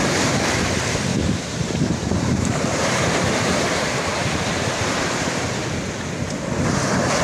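Small sea waves breaking and washing up a sandy beach, with wind buffeting the microphone. One wave breaks right at the start, and another swells in near the end.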